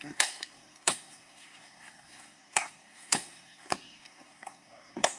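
Machete chopping into the husk of a young green coconut: about half a dozen sharp chops at uneven intervals, with a few lighter taps between them.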